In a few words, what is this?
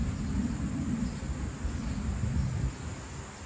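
insects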